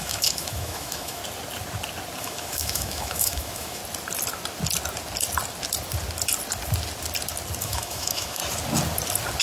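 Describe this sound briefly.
Close-up eating of cooked crayfish: shells cracking and snapping as they are peeled by hand, mixed with biting and wet chewing, in irregular clicks and crunches. A faint steady hum runs underneath.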